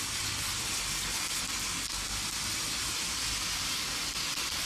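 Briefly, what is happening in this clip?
Garden hose spray nozzle running a spray of fresh water over a fishing rod and spinning reel to rinse off salt, a steady hiss with a few faint ticks of droplets.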